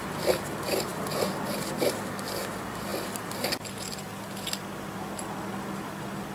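Scooter engine ball bearing turned by hand, its steel balls giving a run of light, irregular clicks and rattles that stop about five seconds in.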